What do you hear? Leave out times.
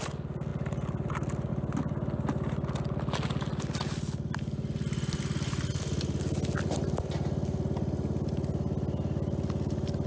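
Riding lawn mower engine idling steadily throughout.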